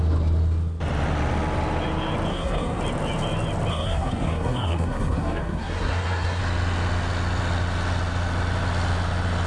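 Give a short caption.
John Deere 9520 four-wheel-drive tractor's diesel engine running steadily as it pulls a chaser bin.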